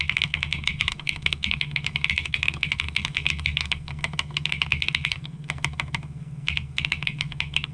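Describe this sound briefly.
Steady fast typing on a Cannonkeys Practice65 V2 mechanical keyboard fitted with hand-lubed JWK Splash Bros linear switches: a dense run of short clacks, broken by a few brief pauses.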